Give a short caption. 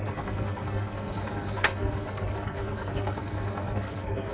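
Whirlpool front-loading washing machine working through a wash phase, with suds sloshing in the drum and a steady motor hum.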